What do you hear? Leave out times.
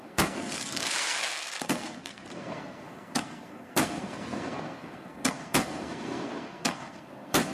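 An aerial fireworks display.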